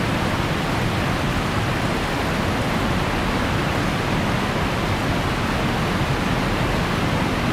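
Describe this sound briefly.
Floodwater rushing along a waterlogged street, a steady wash of water noise.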